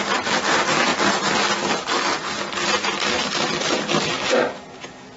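Serrated bread knife sawing through the crisp rice-flour crust of a tiger bread (Dutch crunch) loaf: a dense run of crackling and crunching for about four seconds, then a pause and one more small crunch near the end. The crackle is the sign of a properly crisp crust.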